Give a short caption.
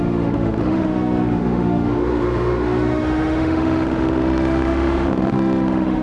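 Yamaha MT-15's single-cylinder engine through an aftermarket Akrapovic exhaust, running hard at road speed.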